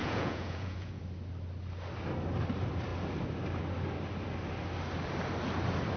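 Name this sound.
surf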